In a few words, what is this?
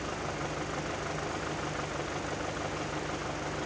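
engine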